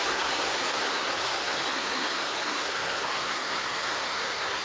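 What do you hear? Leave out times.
Waterfall in strong flow: a steady, dense rush of falling water.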